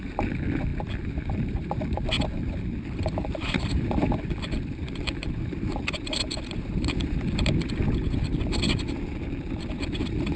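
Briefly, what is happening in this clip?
Mountain bike ridden over a snowy forest trail, heard from a camera mounted on the rider or bike: a continuous low rumble from the ride, with frequent sharp clicks and knocks as the bike rattles over bumps.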